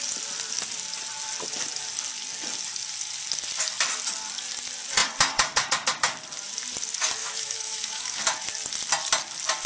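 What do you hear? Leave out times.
Lard sizzling as it melts in a metal baking pan on a hot woodstove.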